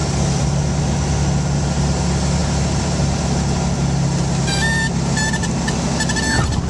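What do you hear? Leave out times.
Cessna 210's six-cylinder engine and propeller droning steadily at reduced power, heard inside the cabin while landing.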